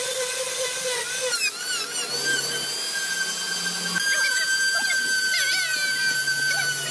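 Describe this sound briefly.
Electric power tool carving wood, its motor a steady high whine.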